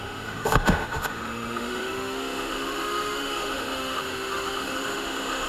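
Motorcycle engine revving hard under load as the bike is ridden through deep loose sand, its revs climbing and then held high while the rear tyre slips. A few sharp knocks about half a second in.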